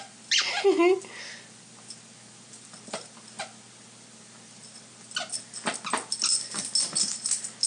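A small dog playing on a bed, with a run of quick knocks and rustling of the bedding in the last few seconds. A person laughs about half a second in.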